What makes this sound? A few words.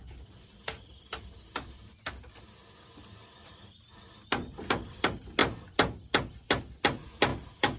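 tool strikes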